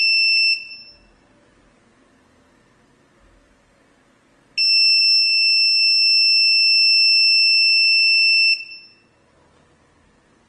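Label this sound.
buzzer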